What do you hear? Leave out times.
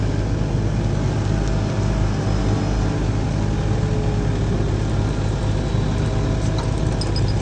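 Mini excavator's diesel engine running steadily, its hum shifting slightly in pitch as the hydraulics move the boom and bucket.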